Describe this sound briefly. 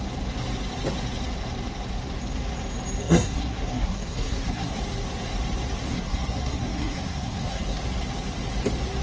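Car engine idling, heard from inside the cabin while stopped in traffic: a steady low hum.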